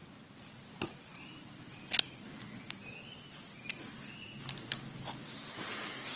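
Irregular sharp clicks and taps of metal pliers working small metal lure parts, the loudest a double click about one and a half seconds in, followed by a brief rustle of handling near the end.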